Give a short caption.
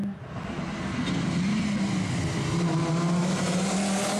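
Audi quattro rally car's turbocharged five-cylinder engine revving hard past the camera several times, its pitch climbing and dropping as it goes up and down the gears, with tyre squeal on the tarmac.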